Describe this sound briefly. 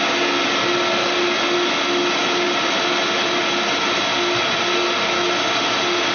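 Vutek UV-curable flatbed printer running while it prints on rigid sign board: a steady machine whir of fans and drives, with a low hum that keeps cutting in and out.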